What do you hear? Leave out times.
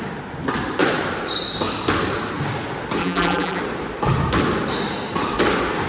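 Squash ball and rackets in a rally.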